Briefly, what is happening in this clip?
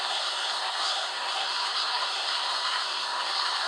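Small single-seat ultralight helicopter hovering low, its engine and rotor giving a loud, steady buzzing drone.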